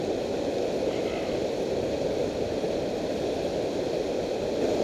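Steady rushing roar of river water pouring over a low-head dam spillway.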